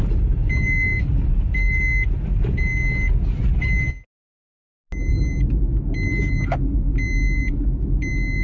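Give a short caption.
Low road and engine rumble inside a moving car.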